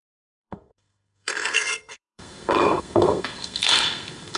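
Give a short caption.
Garlic cloves, ginger and green chillies dropped and placed into a stainless-steel mixer grinder jar, making a series of clinks and knocks against the metal.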